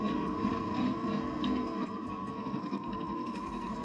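Electric stand mixer's motor running with a steady whine while its paddle churns a thick batch of white slime in a steel bowl. In the first half the churning gives a low pulse about two or three times a second.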